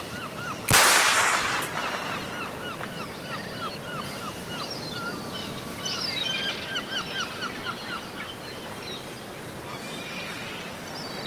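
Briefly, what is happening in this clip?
Birds chirping throughout.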